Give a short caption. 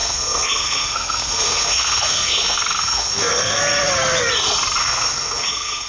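A nature chorus of insects and frogs.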